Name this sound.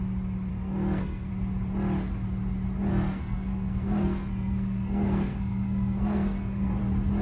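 car exhaust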